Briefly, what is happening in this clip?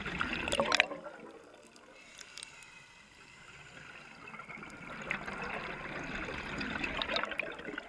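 Scuba diver's regulator breathing heard underwater.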